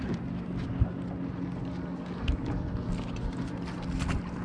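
Wind buffeting the microphone over the steady low hum of a boat motor, with a few light knocks from the boat deck.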